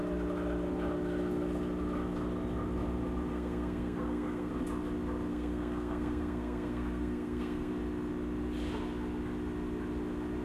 paisaje sonoro café 2 min
paisaje sonoro de una campana de la basura y mi máquina de café, hecho para proyecto colaborativo de TRAMAS, espacios de experimentación artística
te invitamos a ver el proyecto en el que se te invita a colaborar interviniendo estos paisajes